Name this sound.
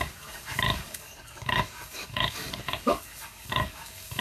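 pig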